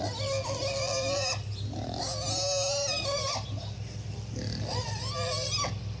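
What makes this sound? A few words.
pig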